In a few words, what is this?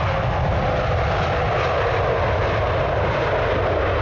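jet airliner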